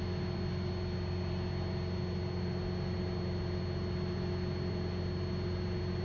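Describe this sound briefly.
Single-engine light aircraft's piston engine and propeller running steadily at constant power, heard from inside the cockpit.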